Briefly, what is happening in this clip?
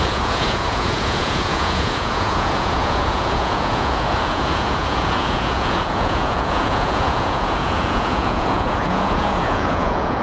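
Onboard audio of a radio-controlled flying wing.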